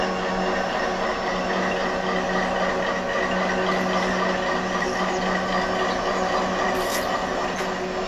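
Diesel freight locomotive idling: a steady engine drone with a constant low hum and a fainter high steady tone.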